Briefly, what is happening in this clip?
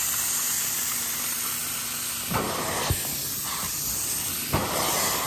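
Hot-water extraction upholstery tool drawn over a fabric sofa cushion: a steady suction hiss, with short louder rushes of air and water several times as the tool is worked across the fabric.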